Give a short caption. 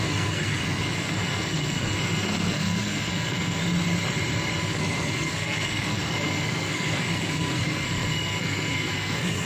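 Wood-turning lathe running while a hand-held chisel cuts a spinning wooden disc: a steady whir with the hiss and scrape of the cut. It is louder.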